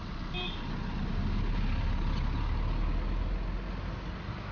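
A motor vehicle passing on the road: engine rumble and road noise swelling to a peak about two seconds in, then easing off.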